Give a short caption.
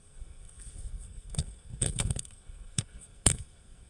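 Sharp clicks and knocks from a steel tape measure being handled and positioned against the wheel.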